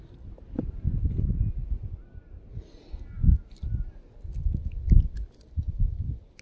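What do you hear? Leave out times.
Dull, irregular thumps and handling noise as a freshly caught redfin is picked up off dry ground and knocked on the head to dispatch it.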